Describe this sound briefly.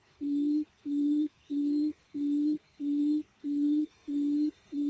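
A quail call lure plays through a small loudspeaker.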